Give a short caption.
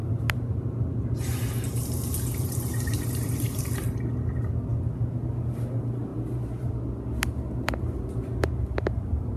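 Steady low hum in a small tiled restroom.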